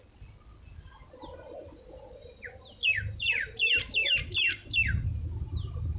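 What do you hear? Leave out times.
A bird calling.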